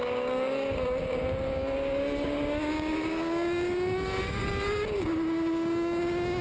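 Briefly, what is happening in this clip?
Onboard sound of a Yamaha road-racing motorcycle engine accelerating hard.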